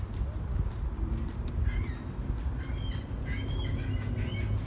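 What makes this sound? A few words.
bird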